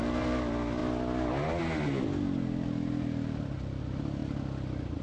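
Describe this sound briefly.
MX1 motocross bike engine heard close up from a camera mounted on the bike, revving up and dropping off again and again as the rider accelerates, shifts and rolls off along the track.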